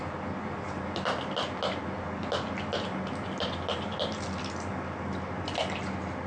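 Victoria's Secret perfume spray bottle spritzed in about nine short, sharp puffs, several in quick succession, starting a little under one and a half seconds in and ending about five and a half seconds in.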